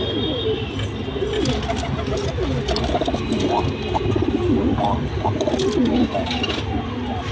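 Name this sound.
pigeon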